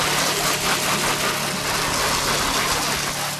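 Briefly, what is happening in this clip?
Boat's deck-wash pump running with a steady hum while water sprays hard from a coiled-hose trigger nozzle onto the deck and a plastic tub.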